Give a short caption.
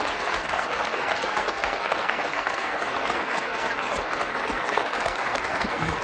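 Studio audience applauding.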